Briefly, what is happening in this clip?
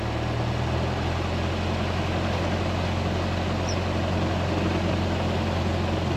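A Cessna's piston engine idling steadily while the plane holds on the runway before takeoff.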